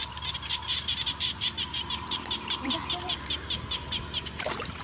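A frog calls in a rapid, even train of short high chirps, about seven a second. Near the end comes a brief splash of water as hands work inside a bamboo fish trap.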